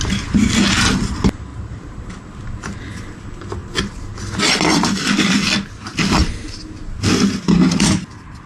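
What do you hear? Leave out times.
Tools and pieces of wood being handled on a workbench: a series of separate knocks, clinks and scrapes.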